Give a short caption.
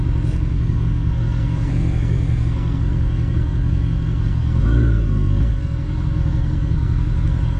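Kawasaki Ninja 1000's inline-four engine pulling at low revs.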